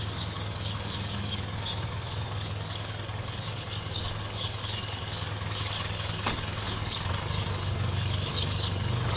Ta'Zuta quarry, Dingli, Siġġiewi, Malta - quarry ambience
Ta'Zuta quarry, operates a ready mixed concrete batching plant and a hot asphalt batching plant, ambience from above
(SD702, AT BP4025)
Ħad-Dingli, Malta, 6 April 2017